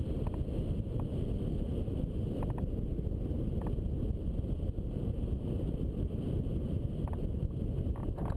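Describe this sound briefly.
Wind buffeting the microphone of a camera mounted on a hang glider in gliding flight: a loud, steady low rumble.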